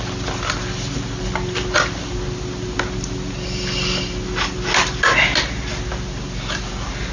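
Knife cutting open a small cardboard box: faint scratching and a few sharp clicks, one about one and a half seconds in and a cluster around four and a half seconds in, over a low steady hum.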